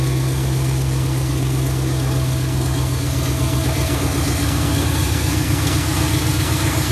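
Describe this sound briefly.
Turbocharged 4.8-litre V8 of a 2006 Chevy Silverado idling steadily.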